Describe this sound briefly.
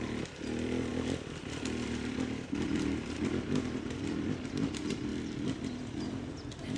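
Enduro motorcycle engines running.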